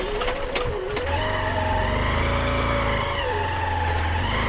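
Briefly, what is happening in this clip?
Motorcycle engine pulling up a slippery red-mud hill track, its pitch rising and falling several times as the throttle is worked, over a steady low rumble.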